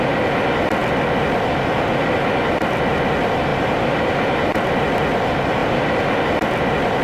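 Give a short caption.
Steady road and engine noise of a car driving on a highway, heard from inside the vehicle.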